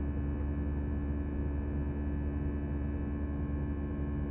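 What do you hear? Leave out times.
Airbus A320 cabin noise in flight: the jet engines' steady drone, a deep rumble with several steady humming tones over it, unchanging throughout.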